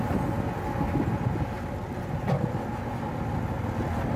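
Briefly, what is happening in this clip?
Massey Ferguson 385 tractor's four-cylinder diesel engine running steadily while it works a rear-mounted hydraulic digging bucket.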